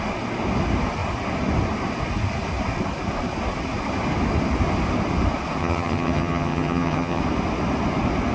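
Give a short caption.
Water of a man-made waterfall rushing down a stepped rock cascade as a steady, dense rush.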